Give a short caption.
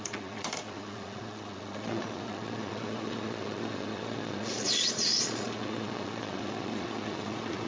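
Metal lathe turning a small brass part, a steady machine hum.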